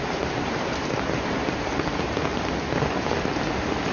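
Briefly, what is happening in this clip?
Heavy rain falling steadily on corrugated metal roofs and a wet dirt alley, with many sharp individual drop hits over the constant hiss.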